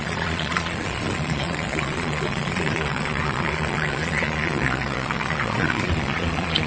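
Machinery of a small sugarcane crushing mill running: a steady low hum with a crackling rattle over it and scattered small clicks.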